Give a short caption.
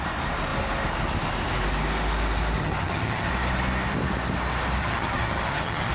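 Peterbilt 357 semi truck's diesel engine running as it slowly hauls a loaded lowboy trailer.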